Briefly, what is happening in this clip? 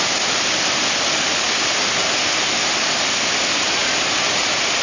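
Water of the Tad Lo waterfall and its river rushing over rock.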